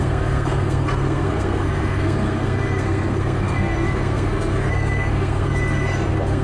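Bus reverse-warning beeper sounding regular short beeps from about one and a half seconds in, with the bus engine idling underneath: the bus has been put into reverse.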